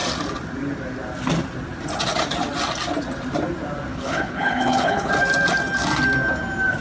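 A rooster crows once, a long held call in the second half, over light clicks and clatter from a metal pot being handled.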